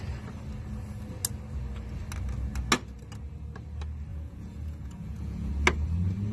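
Sharp plastic clicks from the chrome front grille molding of a 2019 Toyota Land Cruiser 200 Series as its retaining clips are worked loose with a plastic pry tool. About five separate clicks, the loudest a little before the middle, over a steady low rumble that rises in pitch near the end.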